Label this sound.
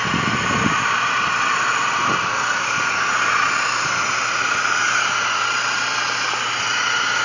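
model boat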